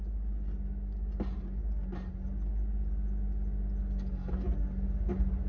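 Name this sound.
excavator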